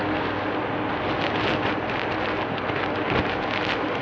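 Plastic Lego bricks handled and pressed together close to the microphone: scattered light clicks and rubbing over a faint steady hiss, the clicks coming more often in the second half.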